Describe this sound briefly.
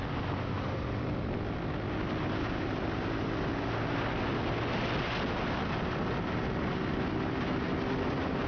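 Wind rushing over the helmet-mounted camera's microphone at road speed.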